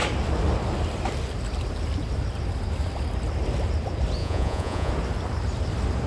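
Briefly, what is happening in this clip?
A spinning rod cast.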